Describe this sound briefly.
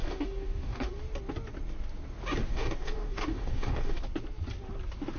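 Jeep Wrangler engine pulling at low speed over a rough dirt trail, its note wavering with the throttle. Frequent knocks and rattles come from the body and suspension as it crawls over ruts and rocks.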